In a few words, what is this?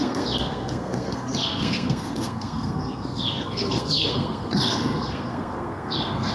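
bird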